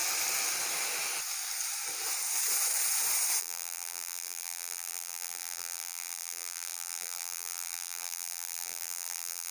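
Chopped tomato with onion and green chillies frying in hot ghee in a stainless steel pan, stirred with a wooden spatula: a steady sizzle that grows a little stronger after about a second and a half.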